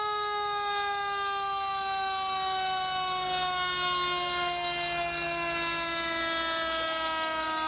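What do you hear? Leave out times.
Fire-truck siren winding down slowly after a quick wind-up.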